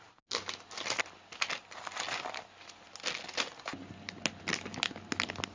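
Thin plastic zip bag crinkling and rustling in a quick, irregular run of crackles as hands fill it with cut vegetables. There is a brief silent gap about half a second in.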